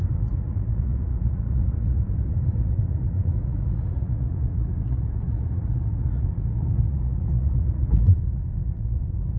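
Steady low rumble of a car driving along a road, heard from inside the cabin: tyre and engine noise, with one brief thump near the end.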